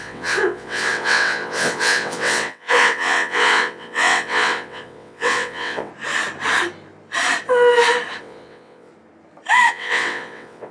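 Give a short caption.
A woman sobbing: ragged gasping breaths and short whimpering cries in uneven bursts.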